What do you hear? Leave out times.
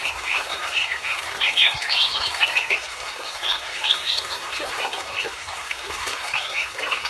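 Small rocky forest stream babbling over low cascades, with birds chirping and calling throughout. Several fast pulsed trills come through.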